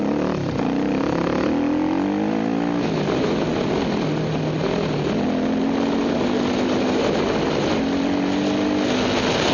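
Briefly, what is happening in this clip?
Kawasaki dirt bike engine running under way on a gravel trail, its pitch rising and falling with the throttle.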